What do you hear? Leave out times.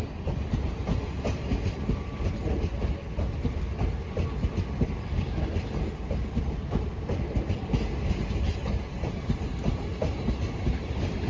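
Indian Railways express passenger coaches rolling past at a platform as the train arrives: a steady rumble with the clack of wheels over the rail joints.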